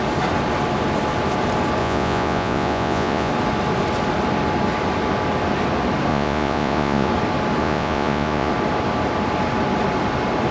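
A steady machinery drone: a constant low rumble with a thin, unchanging hum tone over it.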